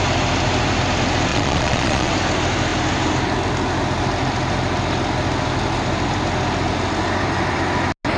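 Large diesel engine of a tracked rice combine harvester running steadily. The sound cuts out completely for a split second near the end.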